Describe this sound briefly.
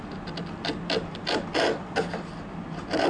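A bench chisel pushed by hand, paring waste wood from a dovetail joint: short, sharp scraping cuts in quick clusters with short pauses between.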